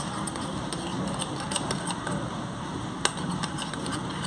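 A small steel spoon clinking and scraping against a stainless-steel cup while stirring, in quick irregular light clicks, with one sharper clink about three seconds in.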